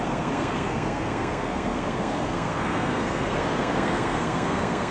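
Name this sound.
jet engine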